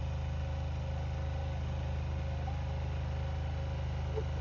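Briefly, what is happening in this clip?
Small portable petrol power generator running steadily with an even engine hum.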